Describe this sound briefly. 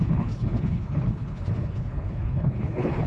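Argo Bromo Anggrek passenger train running at speed, heard from inside a carriage: a steady rumble of wheels on the rails with irregular knocks from the track.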